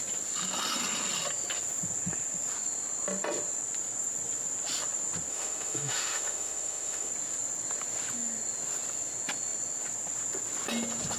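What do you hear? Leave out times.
Crickets chirping in a steady high trill.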